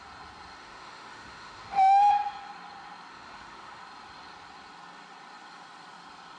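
Short blast on a GWR 5600 class steam locomotive's whistle, about half a second long with a slight rise in pitch, a little over one and a half seconds in, over a steady hiss.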